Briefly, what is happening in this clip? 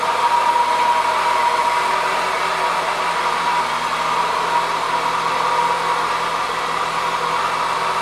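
2014 Kawasaki Concours 14 ABS's 1,352 cc inline-four engine idling steadily.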